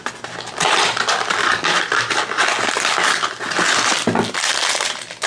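A small cardboard blind box being torn open by hand: an irregular run of crackling, crinkling and ripping packaging, with louder tears about a half, one and a half and two and a half seconds in, as a mini figure is worked out.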